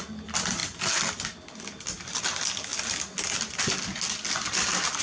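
A long knife sawing back and forth through the crust of a baked sponge cake to split it through the middle into layers: a rapid, irregular run of dry, scratchy rasps, with the baking paper beneath crinkling.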